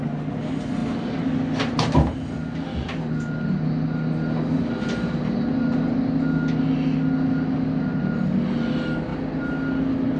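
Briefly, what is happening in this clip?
Oshkosh Striker fire truck reversing, its backup alarm beeping steadily over the diesel engine running.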